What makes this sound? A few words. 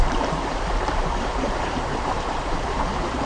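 creek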